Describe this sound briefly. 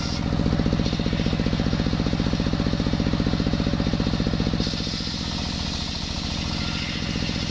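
Table circular saw driven by a single-cylinder stationary diesel engine, running steadily while ripping coconut timber.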